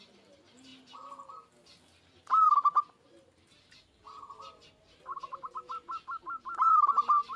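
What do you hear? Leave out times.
Zebra dove (perkutut) singing.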